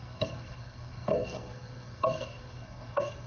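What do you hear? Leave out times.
A wooden spatula knocking and scraping against an enameled cast-iron Dutch oven as chopped vegetables are stirred.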